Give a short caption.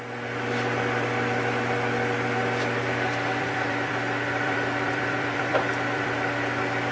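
Jet 16" x 40" engine lathe running, a steady motor and gearbox hum.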